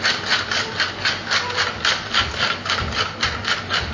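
Wooden pepper mill being twisted back and forth, grinding pepper with a rapid ratcheting crackle of about five strokes a second.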